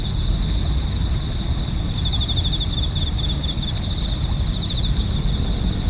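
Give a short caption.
Chorus of many singing field insects: dense, overlapping high-pitched trills in two pitches that run on without a break, over a low steady rumble.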